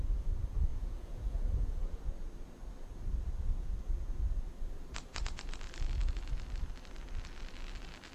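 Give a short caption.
Falcon 9 first stage's single Merlin 1D engine firing its landing burn, slowing the booster for touchdown.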